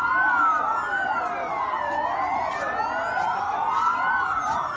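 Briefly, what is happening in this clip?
Several sirens wailing at once, their rising and falling tones crossing and overlapping.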